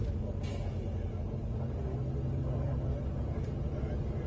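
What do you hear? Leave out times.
Volvo B9TL double-decker bus's six-cylinder diesel with Voith automatic gearbox, heard from inside the upper deck as the bus drives along.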